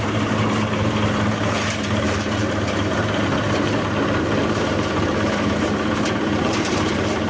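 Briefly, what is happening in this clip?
Compost shredder driven by a small red single-cylinder diesel engine, running steadily with an even engine hum and the whir of the shredder.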